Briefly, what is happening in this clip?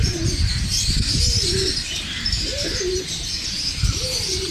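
Domestic pigeons cooing in a loft.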